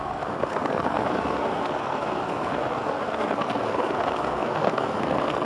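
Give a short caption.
Two-stroke microlight engine running steadily in flight, heard under a strong rush of wind.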